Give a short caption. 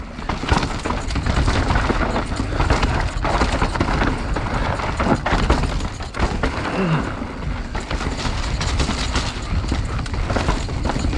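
Mountain bike riding fast down a rough, loose dirt trail: wind rumbling on the camera microphone, tyres on dirt and gravel, and the bike rattling and knocking over bumps.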